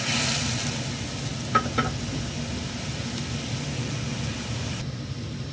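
Carrots and wood ear mushrooms bubbling and sizzling in a wok of hot liquid, stirred with a wooden spatula, with two light clicks about two seconds in. The hiss thins near the end.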